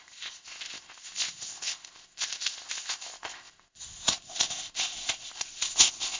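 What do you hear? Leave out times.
Dry, paste-coated floral foam being crumbled and crushed by hand: dense, irregular crunching and crackling.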